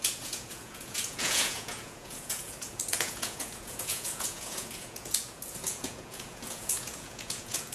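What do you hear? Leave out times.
Paper sheets and a thin silvery reflective sheet being handled, peeled and pressed flat on a table: irregular rustling and crinkling in short crackles.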